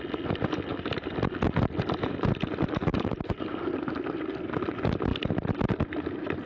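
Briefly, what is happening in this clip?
Mountain bike riding over a snow-covered trail, heard from a camera mounted on the bike or rider: a constant rattling rumble of tyres and frame with frequent sharp knocks over bumps, and wind on the microphone.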